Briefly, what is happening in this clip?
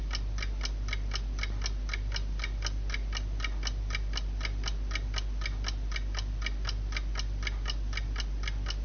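Jerger Jumbo alarm clock's unjeweled W3 472 movement ticking at a fast, even, unbroken beat.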